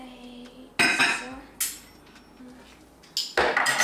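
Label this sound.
dishes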